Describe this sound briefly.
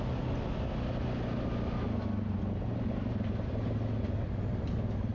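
ATV engine running steadily with an even hum while riding along a trail.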